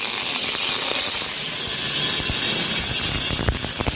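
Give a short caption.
MIG/MAG welding arc on steel square tubing, crackling steadily as the wire feeds.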